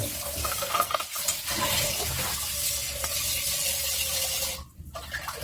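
Silicone spatula stirring chopped nuts into thick melted dark chocolate in a glass bowl: a wet, scraping swish with small knocks against the glass, over a faint steady hum.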